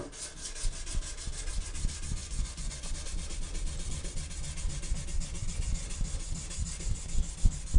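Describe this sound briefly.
800-grit sandpaper rubbed by hand along a knife's spine.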